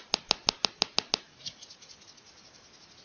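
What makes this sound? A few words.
clicks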